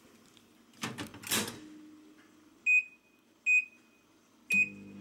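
Microwave oven being worked: a couple of clunks from the door, then three short keypad beeps about a second apart. After the third beep the microwave starts running with a steady hum and fan noise, heating a bowl of white chocolate to melt it.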